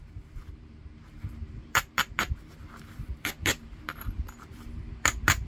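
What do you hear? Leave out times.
Coarse abrading stone dragged in short strokes along the edge of a heat-treated Mississippi gravel chert preform, grinding the edge to prepare platforms for flaking. It gives sharp, gritty clicks in small irregular groups of two or three.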